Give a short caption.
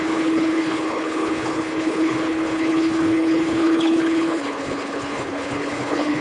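Kenwood electric hand mixer running steadily, its beaters creaming butter and icing sugar in a glass bowl.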